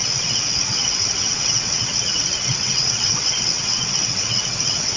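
Steady, high-pitched chorus of night insects, unbroken and even in level.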